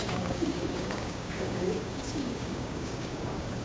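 Indistinct low murmur of several people talking quietly among themselves across a room, with no single voice clear.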